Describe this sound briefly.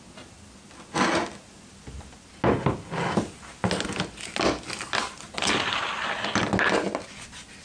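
Irregular knocks, clinks and short scrapes of metal tools being handled on a workbench, as a knotted wire cup brush is set down and screwed onto an angle grinder's spindle. The grinder itself is not running.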